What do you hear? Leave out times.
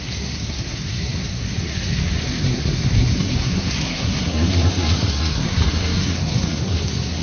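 Heavy rain pouring down in a steady hiss over low rolling thunder.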